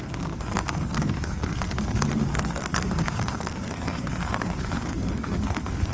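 Rain falling during a thunderstorm, with many small drops ticking close by over a steady low rumble.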